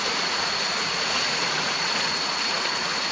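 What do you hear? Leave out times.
Stream water flowing steadily.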